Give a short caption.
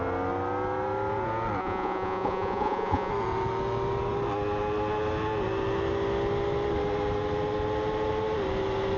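Inline-four sport bike engine accelerating hard through the gears.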